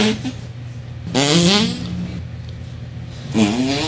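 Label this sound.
fart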